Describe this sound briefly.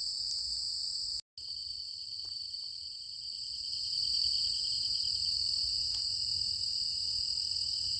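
Crickets and other night insects trilling continuously, several high-pitched tones at once.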